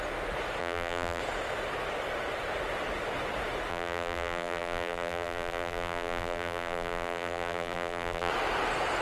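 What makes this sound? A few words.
river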